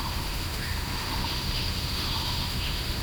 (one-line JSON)
{"title": "埔里鎮桃米里, Nantou County, Taiwan - In the woods", "date": "2016-04-19 06:38:00", "description": "Bird sounds, Sound of insects, Morning road in the mountains", "latitude": "23.94", "longitude": "120.92", "altitude": "518", "timezone": "Asia/Taipei"}